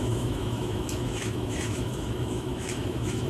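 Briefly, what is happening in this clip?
A rat-tail comb being dragged through matted, knotted locs: irregular short scratchy rasps and snaps as the teeth catch and tear through the tangles, over a steady low hum.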